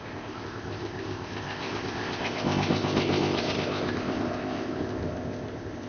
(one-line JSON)
{"title": "Santiago de Cuba, calle Alameda y Trinidad", "date": "2003-12-10 12:06:00", "latitude": "20.03", "longitude": "-75.83", "altitude": "9", "timezone": "America/Havana"}